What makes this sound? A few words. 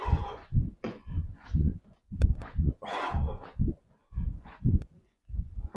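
breathing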